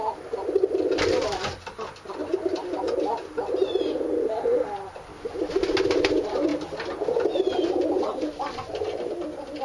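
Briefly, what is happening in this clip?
Several pigeons and doves cooing almost without a break, with a few short clatters of wing flaps.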